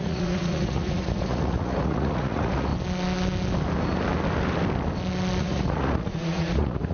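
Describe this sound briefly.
Quadcopter drone's electric motors and propellers buzzing steadily in flight, heard close up from a camera on the drone itself.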